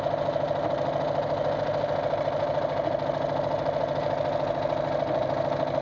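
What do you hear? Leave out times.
Brother Pacesetter ZU2-B605 electric sewing machine running steadily at speed, stitching one of its built-in stitch designs through denim.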